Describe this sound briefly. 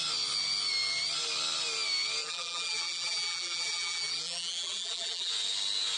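Handheld electric tool with a wire wheel brush running, buffing the rubber inner liner of a car tyre around a large hole to prepare it for a patch.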